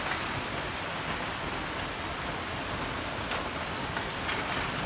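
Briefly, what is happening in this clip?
Steady roar of the flooded Kuma River rushing past.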